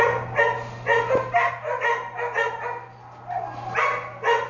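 Shelter dogs in kennel runs barking repeatedly, short barks about three a second, with a brief lull about three seconds in before the barking starts up again.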